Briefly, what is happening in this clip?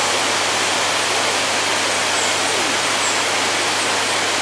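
Steady, even rushing noise, like running water.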